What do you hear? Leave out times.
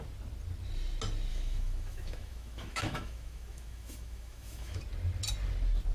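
Scattered sharp metal clicks and clinks as pliers work the screw ring of a Sturmey-Archer three-speed hub shut.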